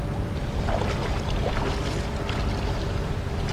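Low wind rumble on the microphone with faint water lapping at the bank and a few small ticks.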